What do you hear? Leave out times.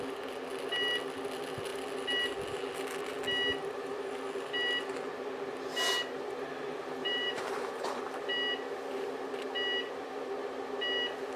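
High-voltage arcing and burning across a cooker switch fed by two series-wired microwave oven transformers.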